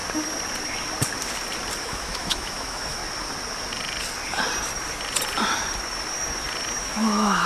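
A short animal call, falling in pitch, near the end, over a steady high-pitched whine and scattered light clicks.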